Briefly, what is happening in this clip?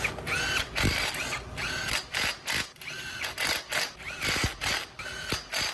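Cordless power driver with a socket extension running in a long series of short trigger bursts, spinning in and tightening the bolts of a forklift wheel-hub cap.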